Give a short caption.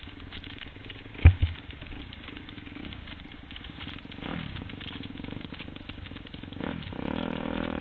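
Dirt bike engines idling.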